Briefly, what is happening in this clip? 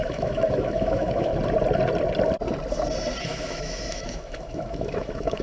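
Scuba diver breathing through a regulator underwater, with three bursts of bubbly exhaled air over a steady underwater rush.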